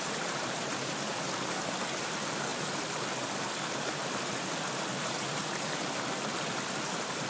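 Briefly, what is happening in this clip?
A small stream running and splashing over a low rock ledge in small cascades, a steady rushing of water.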